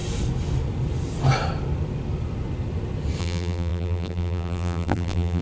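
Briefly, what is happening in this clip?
CSX double-stack intermodal freight train rolling past, a steady low rumble of its wheels on the rails heard from inside a vehicle's cabin.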